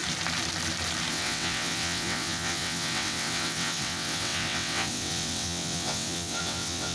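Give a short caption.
Bitter gourd leaves sizzling hard in hot mustard oil in a kadai, the sizzle starting suddenly as they drop in and easing slightly as they fry.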